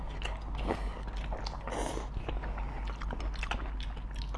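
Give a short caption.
Close-miked eating sounds: chewing and biting, with frequent short sharp clicks scattered throughout, over a steady low hum.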